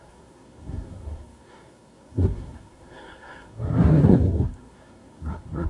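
A man's loud, heavy breaths and throat noises coming through a Skype video call: a short sharp one about two seconds in, a longer, louder one around four seconds, and two short ones near the end.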